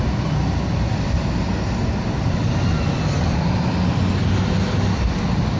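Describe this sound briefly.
Large motorhomes driving slowly past.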